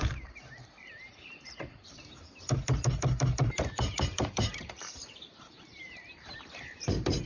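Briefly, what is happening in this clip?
Birds chirping in the background.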